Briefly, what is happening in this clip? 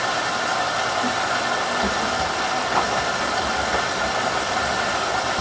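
Whirlpool Duet WFW97HEDC front-loading washer's direct-drive drum tumbling a load of towels in the final rinse water. A steady wash of water noise runs throughout, and the low sound of the turning drum comes and goes in stretches.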